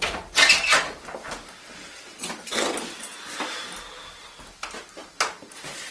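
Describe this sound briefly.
A door handle and door being worked, with rustling and knocks as someone comes through.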